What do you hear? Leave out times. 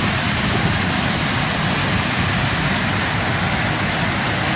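Steady rush of floodwater churning through and below the gates of a river barrage, an even, unbroken noise.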